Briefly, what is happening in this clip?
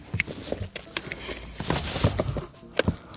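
Handling noise: scattered clicks, taps and rubbing.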